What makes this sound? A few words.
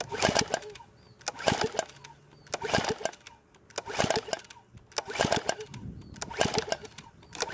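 pull starter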